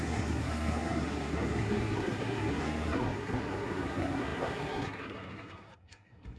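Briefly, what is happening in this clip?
JCB telehandler's diesel engine running.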